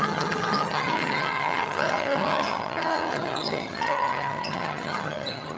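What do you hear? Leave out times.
Basketball game sounds in an echoing gym: the ball bouncing on the hardwood, sneakers squeaking, and players and crowd calling out.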